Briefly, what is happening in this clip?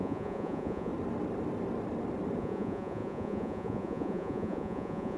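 Steady low rushing background noise that never changes, with a faint steady tone in it and no separate strokes or knocks.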